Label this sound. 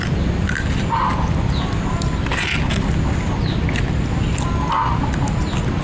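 chicken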